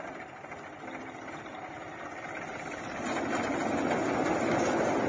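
Tractor-driven threshing machine running, engine and thresher making a steady dense mechanical din that gets louder about three seconds in.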